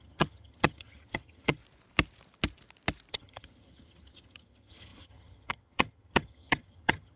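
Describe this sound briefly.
A handmade knife chopping small branches off a wooden pole, used in place of an axe.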